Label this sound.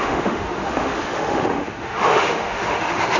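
sea water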